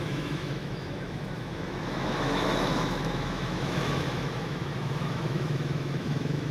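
A steady low motor hum, with a broad swell of rushing noise around the middle.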